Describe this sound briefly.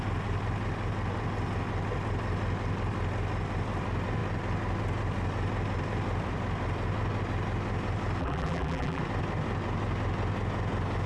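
An engine running steadily at idle, a constant low hum with a fine even pulse.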